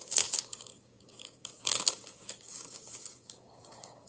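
Strips of clear adhesive tape crinkling and crackling as they are handled and pressed onto paper, with louder crackles about half a second in and again around two seconds.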